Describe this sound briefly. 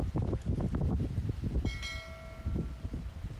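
Gusty wind buffeting a phone's microphone, with handling rumble, in an outdoor clip.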